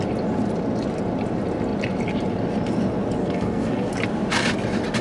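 Burrito eating: wet chewing and small mouth and hand clicks over a steady low hum inside the car, with a short rustle of the wrapper about four and a half seconds in.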